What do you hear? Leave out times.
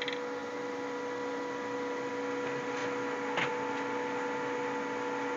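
Office multifunction printer running.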